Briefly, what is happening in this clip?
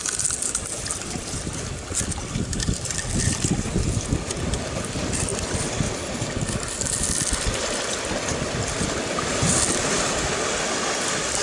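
Wind buffeting the microphone over the steady wash of sea water against shore rocks.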